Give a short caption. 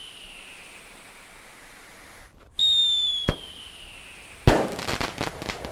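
Fireworks: a whistling firework gives a long, slowly falling whistle that is cut off abruptly.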